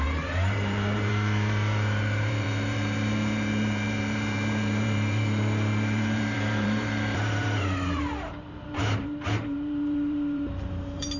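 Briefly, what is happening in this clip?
Tow truck engine idling while ratchet tie-down straps are released, with sharp clicks of the ratchets and clanks of the hook chains against the metal bed.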